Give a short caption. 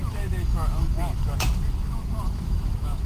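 Distant voices of players calling and chattering across a baseball field over a low outdoor rumble.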